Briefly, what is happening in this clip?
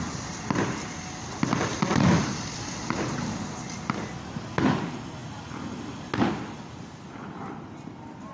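Aerial fireworks exploding: about eight sharp bangs at uneven intervals, each trailing off into a short rumble.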